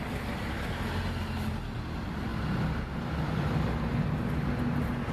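Street traffic noise: a steady engine drone over road rumble.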